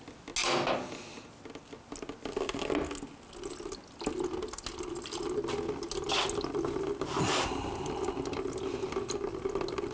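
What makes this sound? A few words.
draining coolant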